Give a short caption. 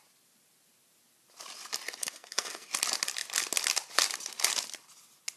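Crinkly plastic snack wrapper being handled, crinkled and torn open by hand close to the microphone, in irregular bursts.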